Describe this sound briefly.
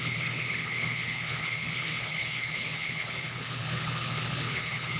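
Shielded metal arc (stick) welding on a pipe joint: the electrode's arc hissing and crackling steadily over a low hum.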